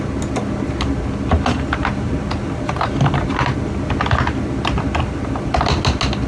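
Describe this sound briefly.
Typing on a computer keyboard.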